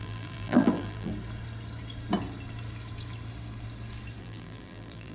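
Sliced onions frying in hot oil in a covered pan, a steady sizzling hiss that fades slightly, with two short knocks about a half and two seconds in.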